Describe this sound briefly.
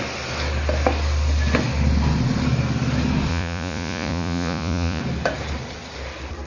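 A spoon stirs soaked rice and vegetables in a hot pot of fried masala, with a sizzle and scattered clinks of the spoon against the metal.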